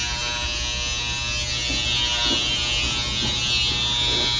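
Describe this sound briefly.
Electric hair clipper buzzing steadily as it trims a beard, with a few faint clicks along the way.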